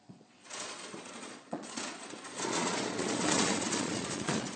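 A vehicle passing close outside: a loud rushing hiss swells from about a second in, peaks near the end and fades away, with a few sharp clicks.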